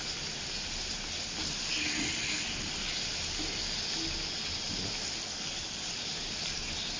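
Pork belly cubes sizzling steadily in a wok of melted brown sugar with a little water just added.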